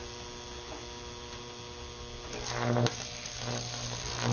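Microwave oven transformer humming steadily, then about two and a half seconds in a high-voltage arc from the pencil strikes the phone and buzzes loudly with a hiss for about two seconds before cutting off suddenly near the end.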